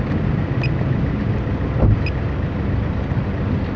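Steady outdoor background rumble, with one sudden loud thump about two seconds in.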